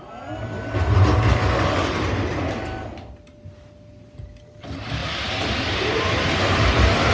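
O scale model trains running on the layout: motors and wheels rumbling along the track. The rumble swells in the first second, drops away almost to quiet for about a second and a half near the middle, then rises again and holds steady as a train of tank cars passes close by.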